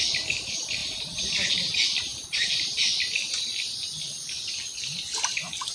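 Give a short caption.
Insects chirring steadily in the surrounding swamp vegetation.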